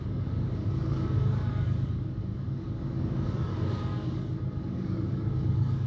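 Diesel locomotive engine running with a steady low drone and faint higher tones over it.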